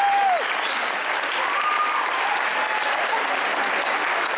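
Audience applauding steadily, with a couple of held whooping cheers and a short rising whistle in the first two seconds.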